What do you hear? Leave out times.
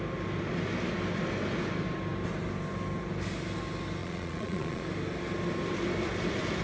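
Machinery of a melamine lamination hot press line running: a steady hum with several held tones.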